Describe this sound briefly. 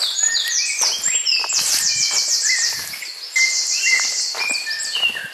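Several songbirds singing at once, with rapid high trills and runs of short whistled notes overlapping. Soft knocks of footfalls on an earth path sound under them.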